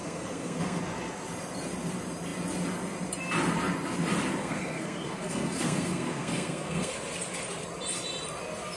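Flame of a handheld gas-canister torch burning with a steady rushing noise while brazing a copper pipe joint on a rotary air-conditioner compressor, getting louder from about three and a half seconds in to about seven seconds in, with a few faint high squeaks.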